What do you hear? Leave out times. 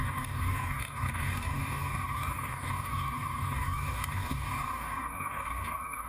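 Racing motorcycle engines on a starting grid.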